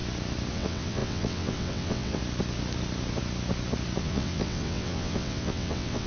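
Steady low electrical hum with hiss, and faint rapid clicks several times a second: a blank stretch of the soundtrack.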